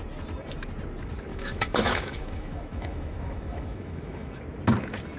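Firewood knocking as it is stacked inside a clay tandoor oven: a pair of knocks about one and a half seconds in and one sharp, louder knock about four and a half seconds in, with a lighter one near the end.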